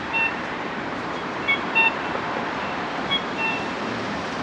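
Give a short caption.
Steady city street traffic noise.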